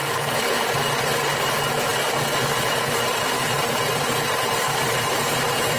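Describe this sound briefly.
Metal-cutting band saw running, its blade cutting through 11-gauge steel plate.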